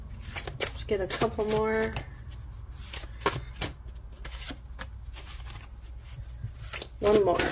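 A deck of message cards being shuffled by hand: a run of irregular card clicks and flaps.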